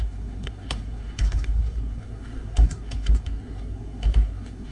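Computer keyboard being typed on: single keystrokes and short runs of clicks at an irregular, unhurried pace, over a steady low hum.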